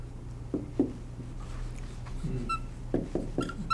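Dry-erase marker writing on a whiteboard: faint scratching with several short squeaks of the felt tip, more of them near the end.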